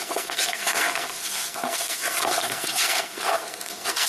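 Paper rustling, with light irregular taps and crinkles, as a model kit's instruction booklet is handled and laid aside.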